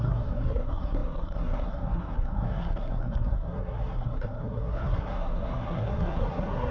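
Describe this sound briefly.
Neon race car's four-cylinder engine, heard from inside the cabin at race pace. Its pitch climbs under acceleration and falls back with shifts and braking several times, over steady road and wind noise.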